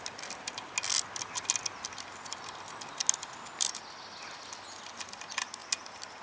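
Steel saw chain clicking and rattling as it is worked by hand round the clutch sprocket and into the guide groove of a 20-inch chainsaw bar: scattered, irregular light metallic clicks of the links, a few louder than the rest.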